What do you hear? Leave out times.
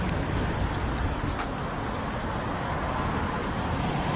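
Car driving on a road.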